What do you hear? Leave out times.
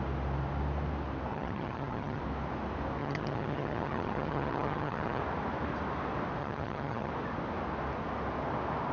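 A steady low engine drone over a wash of background noise.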